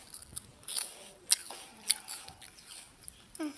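A pit bull crunching a wafer biscuit: a handful of sharp, crisp crunches at irregular intervals.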